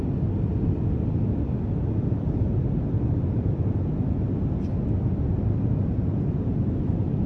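Steady low rumble of a jet airliner in flight, engine and airflow noise heard from inside the passenger cabin.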